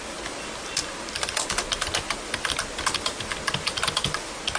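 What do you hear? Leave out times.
Computer keyboard typing: irregular runs of quick keystrokes with short pauses between them.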